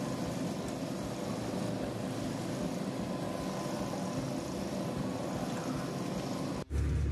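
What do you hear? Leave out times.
Loud, steady rushing noise of running machinery.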